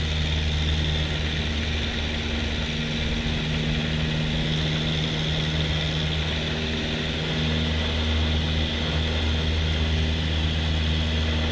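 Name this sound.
airplane engine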